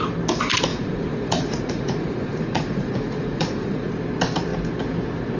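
Computer keyboard keys being pressed: two sharp key clicks within the first second, then a few scattered, lighter clicks.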